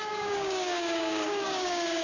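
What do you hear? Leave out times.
Formula Renault 2.0 single-seater race cars' four-cylinder engines at high revs, heard from trackside across several cut-together clips. The engine note glides down and steps up as the cars pass, brake and change gear.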